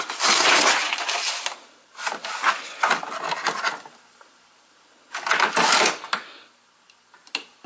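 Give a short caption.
The plastic paper tray of an HP Officejet inkjet printer being pulled out and pushed back in, with sheets of paper rustling as the empty printer is reloaded. The clatter and clicks come in bursts with short pauses.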